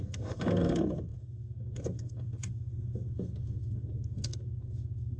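Steady low hum from the running Flashforge Dreamer NX 3D printer, with light clicks and rustles as hands handle the touchscreen circuit board and its ribbon-cable connector. A louder rustle comes about half a second in.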